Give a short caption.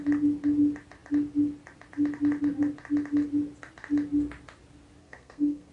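Android TV interface navigation sounds: a faint string of short, identical low blips, one for each step as the remote moves the focus through a settings list.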